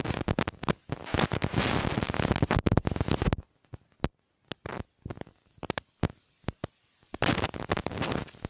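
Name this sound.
handling noise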